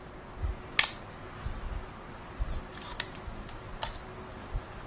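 Copal leaf shutter of a Yashicaflex C twin-lens reflex camera clicking as it is worked by hand: one sharp click about a second in, a cluster of smaller clicks around three seconds, and another click about four seconds in.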